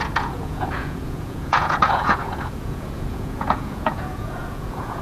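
Scattered light clicks and knocks of handling, with a cluster of sharper clinks about one and a half seconds in and two more single ticks a little later.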